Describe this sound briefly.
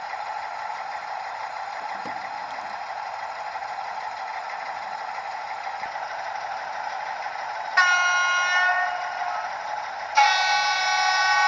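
Sound decoder of a model SU46 diesel locomotive, its small speaker playing the diesel engine running steadily.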